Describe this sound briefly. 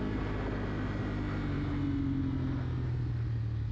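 Motorcycle engine running under way, its pitch sliding down and back up with the throttle, over a continuous rush of road and wind noise.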